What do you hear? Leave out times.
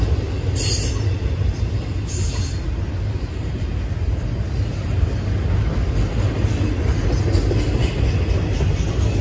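Double-stack container train's well cars rolling past: a steady low rumble of steel wheels on rail.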